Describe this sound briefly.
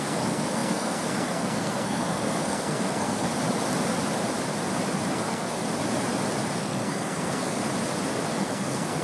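River rapids: fast, muddy water rushing and churning white over rocks, a steady, unbroken rush of water.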